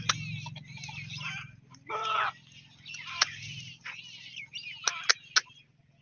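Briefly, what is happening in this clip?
Outdoor farm ambience: small birds chirping.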